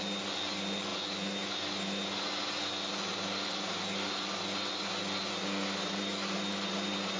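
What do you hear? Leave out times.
Festool RO-125 Rotex sander running in rotary disc mode with the hard pad and 120-grit paper, sanding rough purpleheart, with a steady high whine.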